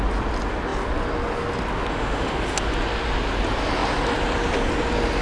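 Wind buffeting the microphone: a steady rushing noise with a heavy, uneven low rumble. A faint steady hum sits underneath, starting about a second in and again near the end.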